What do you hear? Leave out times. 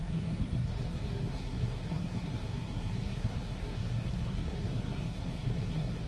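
Fendt Vario tractor engine running steadily at low working revs, about 1180 rpm, heard inside the cab while pulling a field sprayer at walking pace.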